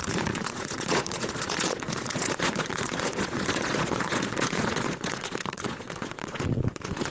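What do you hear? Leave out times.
Grey plastic poly mailer crinkling and being torn open by hand.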